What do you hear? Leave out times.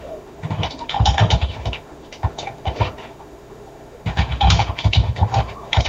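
Computer keyboard being typed on quietly, in several runs of rapid keystrokes with short pauses between.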